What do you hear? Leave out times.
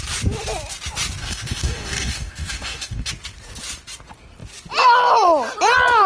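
Children's voices and laughter mixed with repeated thumps and handling rustle as a phone is carried while bouncing on a trampoline.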